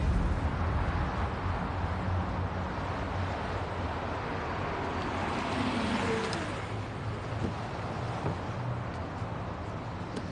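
Street traffic noise. It swells briefly about five and a half seconds in, and there are a couple of light clicks near the end.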